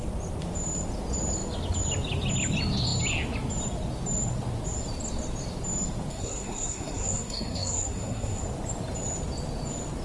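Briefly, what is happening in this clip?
Outdoor nature ambience: a steady run of short, high chirps like insects.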